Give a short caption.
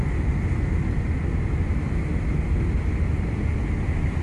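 A moored ro-ro ferry's engines running with its propellers still turning, churning the water beside the stern.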